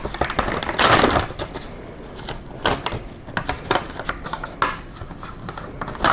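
Paper-and-plastic sterile packaging of a disposable skin stapler crinkling and rustling as gloved hands open the pouch and slide the stapler's plastic tray out. The handling comes as irregular rustles and clicks, with the loudest rustle about a second in and another sharp click near the end.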